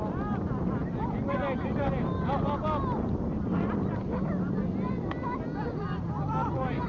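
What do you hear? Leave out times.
Steady motor-and-propeller hum of a camera drone.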